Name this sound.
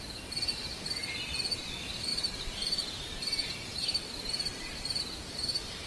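cricket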